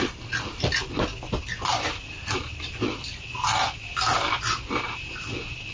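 People crunching and chewing a mix of Takis, Doritos and Hot Cheetos: irregular crisp crunches, about two a second.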